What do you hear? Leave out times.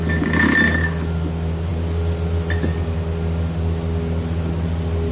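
Heavy steel parts being handled and set down on a press fixture.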